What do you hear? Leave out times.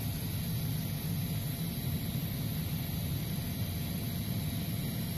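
Steady, loud drone of a small propeller plane's engines in flight, heard from inside the cabin.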